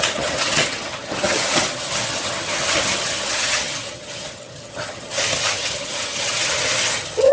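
Plastic packaging crinkling and rustling as a plastic-wrapped dog bed is pulled out of a mailer bag and lifted. Just before the end a loud high-pitched wail starts, rising and then holding.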